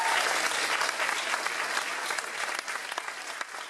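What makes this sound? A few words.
applause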